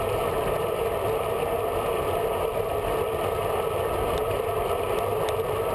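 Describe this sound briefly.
Steady wind rush and road noise on the microphone of a camera mounted on a road bike riding at speed.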